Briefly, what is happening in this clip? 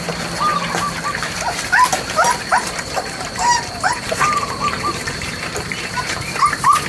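Young puppies whimpering in short, high squeaks while they crowd round a feeding dish.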